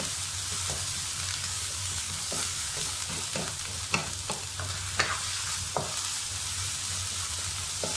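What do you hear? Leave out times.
Sliced onions and sambal chilli paste frying in hot oil in a wok.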